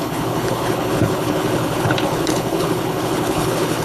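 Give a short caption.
Rodac 3/8-inch pneumatic air drill, freshly serviced and oiled, spinning a wire wheel brush.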